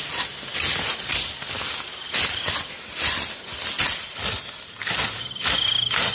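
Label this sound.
knocking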